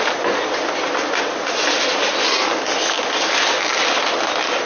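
Light rustling and small scattered clicks of handling: a black electrical cable and the plastic-wrapped refrigerant line set being worked together by hand.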